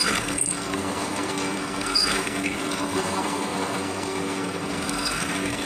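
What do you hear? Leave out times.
Power drill running steadily as it bores holes through a plywood strip, with a few sharp clicks along the way.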